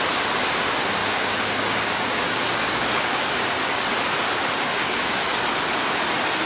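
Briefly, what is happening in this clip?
Heavy rain falling and muddy floodwater pouring over the edge of a concrete roadside drain: a steady, unbroken rush.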